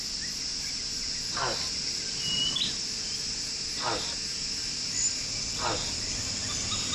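Steady high-pitched drone of an insect chorus, with short animal calls that fall sharply in pitch, repeated every one to two seconds.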